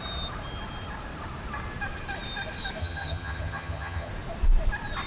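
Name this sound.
wild turkey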